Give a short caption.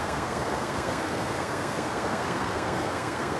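Clear, shallow mountain stream babbling steadily as it runs over rocks and through a small riffle between boulders.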